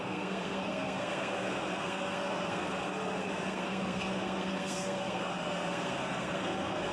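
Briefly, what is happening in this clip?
New York City subway train running through an underground station: a loud, steady rush of wheels on rails, with a constant low hum and wavering higher whines over it.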